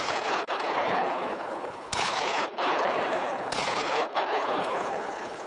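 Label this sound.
pistol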